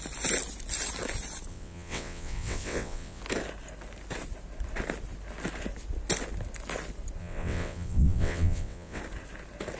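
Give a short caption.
Footsteps on dry, crusted clay and loose grit: a steady run of small scuffs and crunches as someone walks, faint overall.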